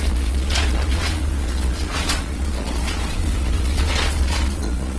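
Plastic Ziploc bag of salmon and marinade crinkling in several short rustles as the air is pressed out and the bag is sealed, over a steady low hum.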